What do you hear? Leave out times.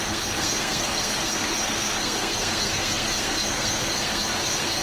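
Burgsmüller L5.4 thread-whirling head cutting the flights of a screw element: a steady hissing rush.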